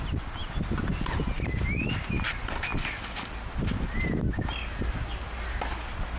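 Doubles tennis rally on a clay court: rackets striking the ball and the ball bouncing, heard as a series of sharp, irregular knocks, with wind rumbling on the microphone.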